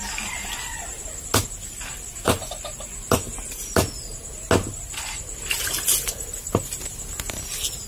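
Cleaver chopping raw chicken on a wooden block: five sharp chops about a second apart, then one more a couple of seconds later, over a steady high-pitched whine.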